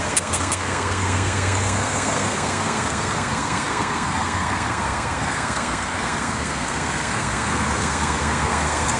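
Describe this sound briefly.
Steady road traffic noise from passing cars on a busy city street.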